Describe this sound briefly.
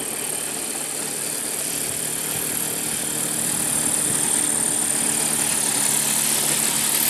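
Homemade aerosled's propeller and motor pushing the sled across ice.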